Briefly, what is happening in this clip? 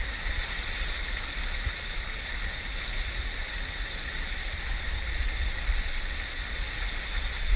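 Open-air sound on the water.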